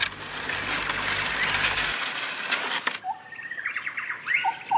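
Forest ambience: for about the first three seconds a crackly rustling noise, then birds chirping in short, sharply rising calls over a steady high-pitched insect whine.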